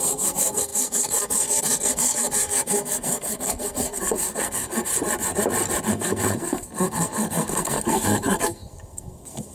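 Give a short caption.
Hand saw cutting through a weathered wooden plank in quick, even back-and-forth strokes.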